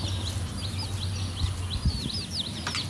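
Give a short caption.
A brood of chicks peeping without pause: quick, thin, high peeps that slide downward, with a mother hen's occasional lower clucks among them.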